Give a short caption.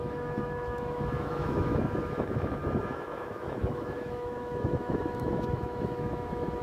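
Trane air-cooled chiller running: a steady machine hum with several held tones, over a fluctuating low rumble of wind on the microphone.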